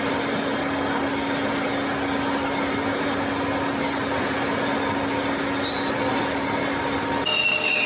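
Heavy lathe running with a large rusty steel shaft blank spinning as a tailstock centre drill cuts into its end face, a steady mechanical hum with cutting noise. Near the end the sound changes to a high, steady squeal of metal cutting.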